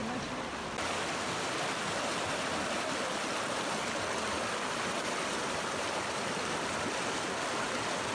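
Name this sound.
stream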